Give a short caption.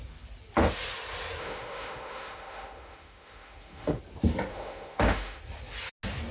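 Small iron knocking and scraping against the inside walls of a wooden table box as it is pushed into the corners to press paper down. There are scattered light knocks.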